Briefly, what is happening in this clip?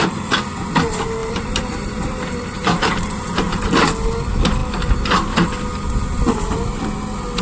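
JCB 3DX backhoe loader's diesel engine running under load as the backhoe digs a trench, with scattered sharp knocks and scrapes of the bucket working the soil.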